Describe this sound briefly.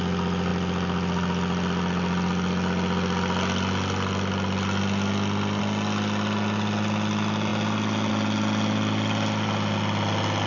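International Harvester 766 six-cylinder diesel tractor engine running hard under load while pulling the sled, its note holding steady with small steps up and down.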